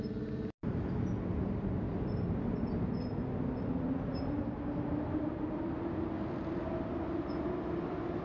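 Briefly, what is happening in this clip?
EP07 electric locomotive and its passenger coaches running into the station with a steady hum over the rumble of the wheels. After a break, the train is moving off past the platform, and a whine rises steadily in pitch as it gathers speed.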